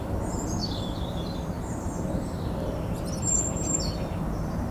A blackbird and a tit are singing. At the end, a plane is doing big noise in the sky.